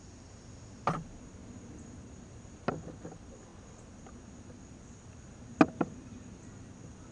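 Four sharp knocks as a PVC pipe-and-fitting assembly is handled and bumped on the deck rail while a freshly cemented joint is twisted straight. The loudest is a close pair of knocks about six seconds in. Crickets chirp steadily in the background.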